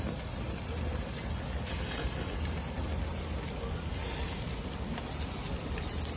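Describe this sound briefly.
Pork steaks and button mushrooms sizzling on a grill, a steady faint crackle, with a low rumble underneath.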